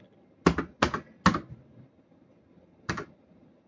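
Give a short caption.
Fruit machine push-buttons clicking as they are pressed: about fifteen sharp clicks at uneven gaps.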